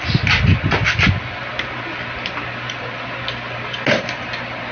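A cluster of low thumps in the first second and a half, then a few sharp clicks and clinks of tableware at a meal table, over a steady low hum.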